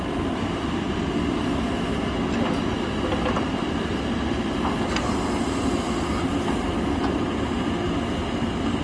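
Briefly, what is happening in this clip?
Diesel engine of a Mahindra EarthMaster SX backhoe loader running steadily under load while the backhoe digs soil, with a few sharp clanks from the arm and bucket.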